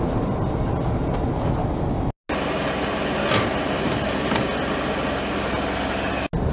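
Car running as its tyre rolls slowly over bell peppers, then, after a brief dropout about two seconds in, over small drink cartons, with two short cracks as the cartons burst and spill.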